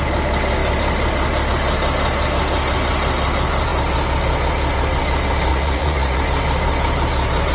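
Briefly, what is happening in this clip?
Caterpillar C10 inline-six diesel in a 2000 Peterbilt 379 idling steadily, heard from inside the truck's cab.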